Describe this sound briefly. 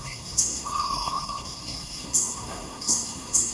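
Outdoor birdsong: several birds chirping and calling, with a repeated warbling call and scattered sharp high chirps.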